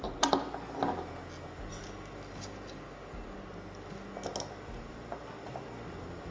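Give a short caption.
Hands handling and fitting together small parts of a device on a tabletop: scattered small clicks, taps and light scrapes.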